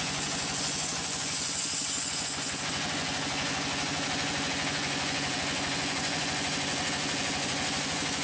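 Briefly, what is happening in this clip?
Band sawmill running, its wide steel band blade sawing lengthwise through a large log, over the steady hum of the saw's drive. A high hiss from the cut fades briefly a couple of times and comes back.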